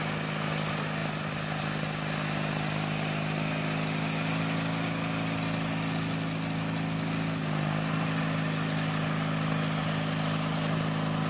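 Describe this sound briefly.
18 hp Briggs & Stratton horizontal twin of a Sears Roper GT18 garden tractor running steadily, driving its 42-inch shaft-driven snowblower as it blows snow.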